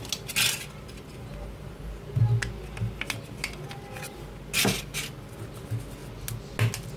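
Scattered small clicks and taps from hands handling a split Kinder Surprise chocolate shell and its yellow plastic toy capsule. The loudest click comes about four and a half seconds in.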